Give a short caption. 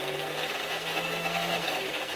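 Electric drill driving a homemade lathe, its motor running steadily under a speed control.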